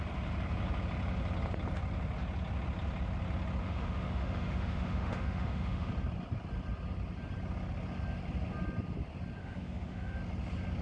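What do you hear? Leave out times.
2005 Freightliner Columbia truck tractor's diesel engine running with a steady low drone as the truck is driven around.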